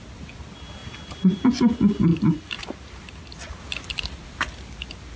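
A short, soft run of laugh-like voiced pulses about a second in. Then faint scattered clicks and crunches: a cat biting and chewing at a lizard.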